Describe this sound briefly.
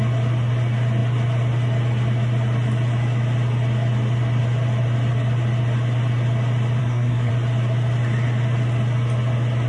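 A steady low hum that does not change.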